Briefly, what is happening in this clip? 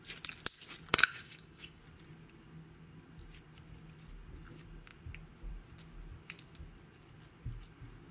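Green glitter slime handled and stretched between the fingers: scattered sticky clicks and crackles.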